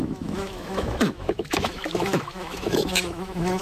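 Beetles buzzing close to the microphone, a steady, slightly wavering drone, with a few sharp knocks as a large pirarara catfish is hauled onto a plastic kayak.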